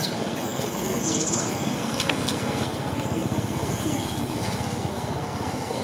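Several short, high-pitched calls that fall in pitch, including a quick trill about one and a half seconds in, over a steady faint crackling rustle.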